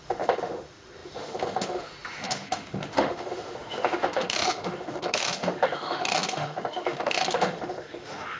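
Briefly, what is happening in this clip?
Hand socket ratchet clicking in uneven runs of return strokes as clamp bolts are drawn down, squeezing a polyurethane-lined aluminium clamp shut.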